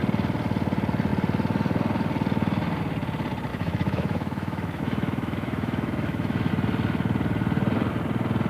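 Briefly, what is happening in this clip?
Off-road motorcycle engine running hard under way, its level swelling and easing a little as it is ridden, with no break.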